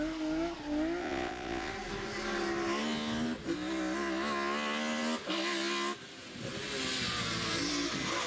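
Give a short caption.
BMW E46 race car's engine revving hard up and down under full throttle.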